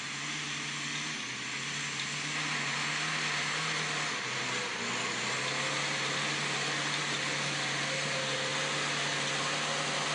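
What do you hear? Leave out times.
Off-road 4x4 engines labouring up loose rock.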